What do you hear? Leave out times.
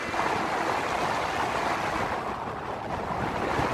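In-flight sound aboard a Parrot Disco fixed-wing drone: air rushing over the microphone, with the whine of the electric pusher propeller motor coming and going in stretches and bending up and down in pitch as the throttle changes.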